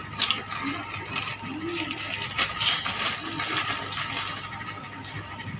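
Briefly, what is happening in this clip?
Steel spoon clinking and scraping against a stainless steel divided plate while pickle is spooned onto it.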